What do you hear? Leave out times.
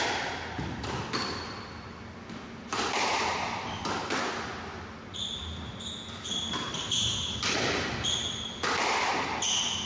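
Squash rally.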